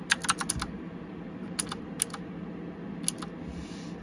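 Computer keyboard keys being typed: a quick run of about six keystrokes near the start, then a few single keystrokes, over a steady low hum.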